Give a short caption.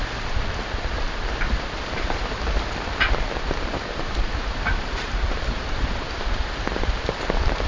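Tropical rain falling steadily on pavement and surfaces, an even hiss with an uneven patter and a few sharper drips landing close by.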